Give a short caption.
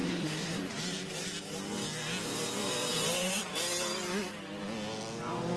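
Several small youth dirt bike engines revving together, their pitch rising and falling and overlapping as the riders work the throttle over a jump.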